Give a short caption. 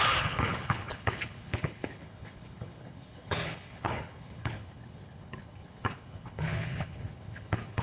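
Basketball bouncing on an outdoor asphalt court: irregular bounces and dribbles throughout.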